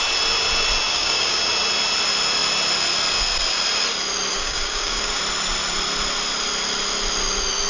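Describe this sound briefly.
Two cordless brushless impact drivers, a Milwaukee and a Skil, running flat out together as their 5/16-inch bits drill into a wooden beam.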